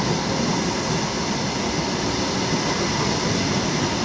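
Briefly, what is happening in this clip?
Greater Anglia intercity passenger coaches rolling slowly past at close range as the train pulls out of the station.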